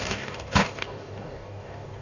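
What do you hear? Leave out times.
Paper napkin rustling and crinkling as it is gathered by hand and a rubber band is stretched and wound around it, with a few sharp clicks.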